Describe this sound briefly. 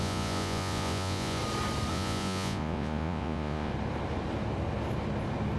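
Cummins ISL9 diesel engine of a NABI 40-SFW transit bus running steadily with a low drone, heard from the back seat inside the cabin.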